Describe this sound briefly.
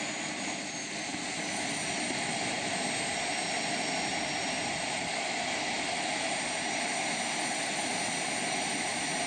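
Miniature gas-turbine engines of a large radio-controlled jet model spooling up.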